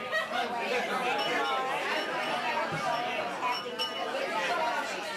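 Many people talking at once in a crowded room, party chatter, with glasses clinking now and then.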